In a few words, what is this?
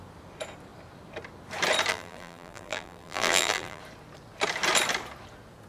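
outboard pull starter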